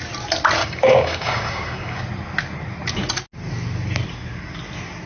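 A hand squishing and mixing thin batter in an aluminium pot, with soft wet squelching and a sharp knock about a second in. The sound cuts out briefly midway.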